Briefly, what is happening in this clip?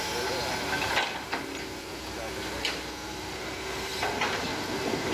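Hitachi Zaxis 110MF hydraulic excavator working: its diesel engine runs steadily under a steady whine as the boom and arm move the bucket down into the ditch. Several sharp knocks come through.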